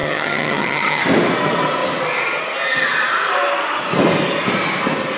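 Two heavy thuds of bodies hitting the wrestling ring's mat, about a second in and again about four seconds in. Underneath runs the steady chatter and calls of a small crowd.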